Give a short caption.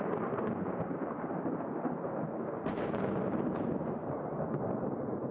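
Loud thunder that breaks in suddenly and rumbles on steadily.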